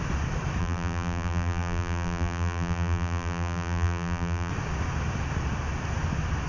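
Steady road and wind noise from a Skoda Kodiaq driving along, a low rumble with a softer hiss above it and no distinct events.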